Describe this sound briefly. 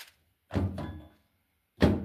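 Three sharp metal thunks.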